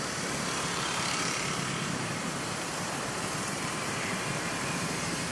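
Steady background hum of distant engine traffic, swelling slightly about a second in.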